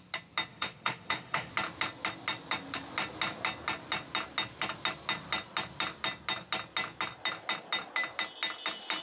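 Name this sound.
arc welder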